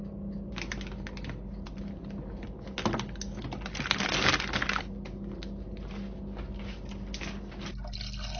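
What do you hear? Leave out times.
Kitchen sounds over a steady low hum: a whisk clicking against a ceramic bowl as batter is mixed, in clusters.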